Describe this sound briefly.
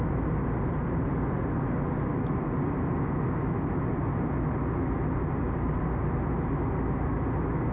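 Steady cabin roar of an Airbus A321neo in flight, engine and airflow noise heard from inside the passenger cabin, with a faint steady hum running through it.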